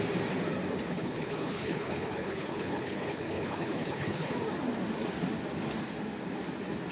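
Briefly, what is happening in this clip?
Scania K280UB city bus heard from inside the saloon: its Scania DC9 9.3-litre five-cylinder diesel and ZF Ecomat six-speed automatic gearbox running under way.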